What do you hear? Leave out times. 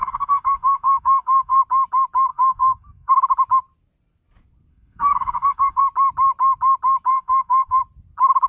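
Zebra dove (perkutut) singing.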